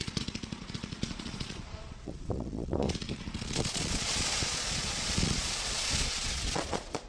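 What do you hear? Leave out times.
Heaven's Gate (Lidu Titanic Blink) fireworks battery firing shot after shot: repeated launch thumps under a dense crackling fizz from the bursting stars.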